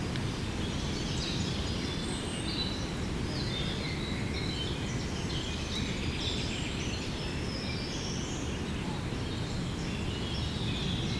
Chaumont-Gistoux, Belgique - In the woods
Walking threw the woods, the Eurasian Blackcap singing. 1:20 mn, I'm detected and one of the birds gives an alarm signal. Only the Common Chiffchaff is continuing, but quickly the territorial Eurasian Blackcap is going back to the elevated tree.